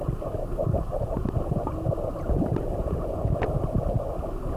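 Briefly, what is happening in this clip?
Underwater camera sound while a snorkeler swims: a steady low rumble of moving water around the camera, with uneven thumps and small clicks.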